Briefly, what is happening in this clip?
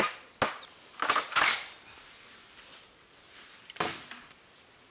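Machete chopping bamboo.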